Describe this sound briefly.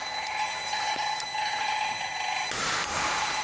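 Barbed wire making machine running slowly, its single electric motor on an inverter set to 5 Hz: a steady whine with metallic ticking and rattling from its gears and wire-twisting mechanism. A few sharp clacks.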